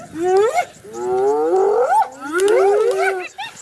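Several spotted hyenas calling at once: overlapping rising whoops and squeals, each under a second long, following one another with short pauses.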